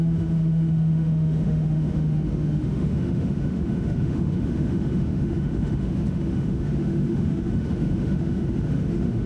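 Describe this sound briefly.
Cabin noise of a Boeing 737-800 taxiing: the steady rumble of its CFM56 jet engines at low taxi power, with a few steady tones on top.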